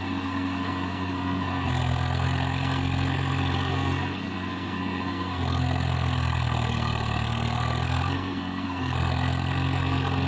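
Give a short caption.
Swaraj 744 FE tractor's three-cylinder diesel engine running under heavy load as the tractor, bogged in the mud of a flooded paddy field, churns to get free.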